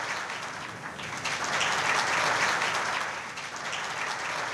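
Audience applauding, swelling to its fullest about one and a half seconds in and then carrying on steadily.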